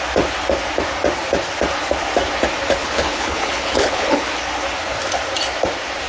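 Kitchen knife sawing through the crust edge of a sandwich on a plastic cutting board: a run of crisp ticks about three to four a second that fade, then a few more strokes and a sharper knock about five and a half seconds in.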